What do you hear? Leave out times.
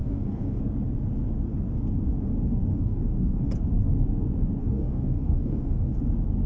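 Car driving, heard from inside the cabin: a steady low road and engine rumble.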